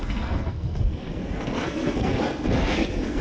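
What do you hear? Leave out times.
Snowboard sliding and carving on packed snow.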